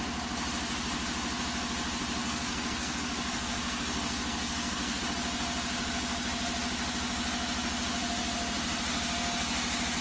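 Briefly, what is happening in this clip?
Sawmill band saw running with a steady, loud hum as a hard teak log is fed through the blade.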